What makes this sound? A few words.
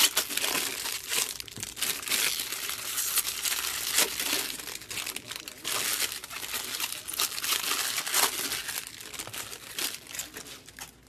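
card pack wrapper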